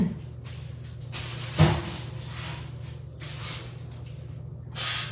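A foil-lined baking sheet being put into the oven: a knock about two seconds in and a few short scraping rustles as the pan and oven door are handled, over a steady low hum.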